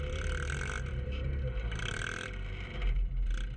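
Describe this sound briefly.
Trailmaster 150 go-kart's single-cylinder four-stroke engine running at changing throttle, heard on board the kart, with knocks and rattles as it drives over bumpy dirt.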